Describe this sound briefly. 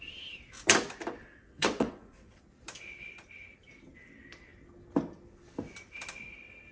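Mahjong tiles clacking as players discard them onto the felt top of an automatic mahjong table.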